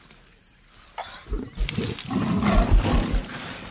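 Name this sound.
jackal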